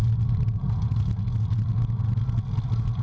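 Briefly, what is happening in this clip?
Wind buffeting the microphone of a camera mounted on a bicycle rolling along at speed: a steady heavy rumble.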